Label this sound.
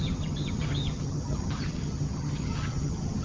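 bird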